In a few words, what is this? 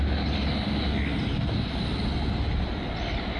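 engine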